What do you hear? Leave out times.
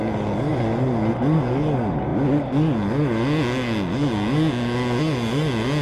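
Hillclimb dirt bike engine revving hard up a steep slope, its pitch rising and falling with the throttle.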